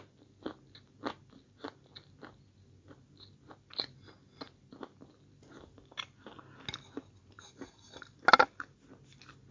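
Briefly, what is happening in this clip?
Close-up crunching and chewing of hard chunks of edible chalk.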